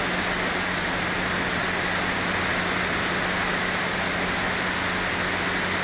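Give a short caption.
Air rushing past the small onboard camera of an FPV glider in flight: a loud, steady hiss.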